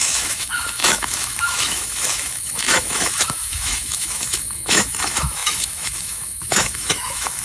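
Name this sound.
footsteps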